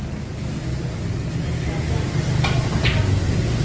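Two sharp clicks of pool balls about half a second apart, a little past halfway: the cue tip striking the cue ball, then the cue ball hitting an object ball. A steady low rumble runs underneath.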